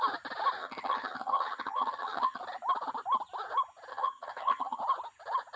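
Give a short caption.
White-breasted waterhen calls.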